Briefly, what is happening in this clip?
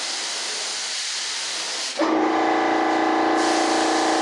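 Compressed-air spray gun hissing steadily as it sprays primer.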